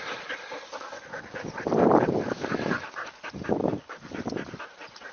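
Young dogs in pulling harnesses panting hard in rough bursts as they lunge and strain at the gangline, eager to run.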